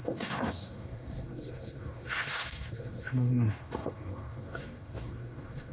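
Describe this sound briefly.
Steady shrill chorus of crickets, with a few sharp clicks and knocks.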